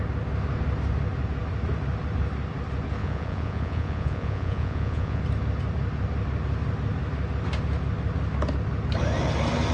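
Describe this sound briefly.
A vehicle engine idling steadily.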